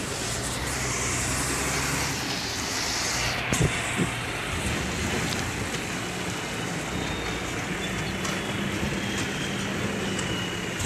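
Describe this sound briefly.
Tractor-trailer pulling double loaded flatbed trailers, its diesel engine running slowly while maneuvering.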